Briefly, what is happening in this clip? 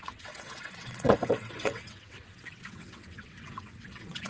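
Scattered short knocks and clatters of vegetables and garlic cloves being dropped into a ceramic bowl, with birds chirping faintly in the background.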